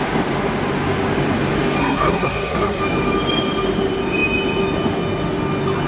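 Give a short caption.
RER Line C double-deck electric train pulling slowly into the platform.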